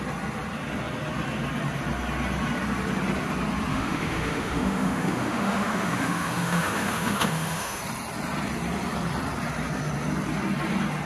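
Penn Line HO-scale GG1 model locomotive running on track, its motor and gear train making a steady, noisy whir. Much of the noise comes from the tower gears driving the trucks. A single sharp click sounds about seven seconds in.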